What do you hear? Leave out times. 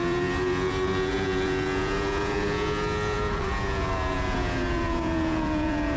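Dwarf car's motorcycle-based engine racing, heard from inside the cockpit. Its pitch climbs and falls lap after lap as the driver accelerates down the straights and eases into the turns.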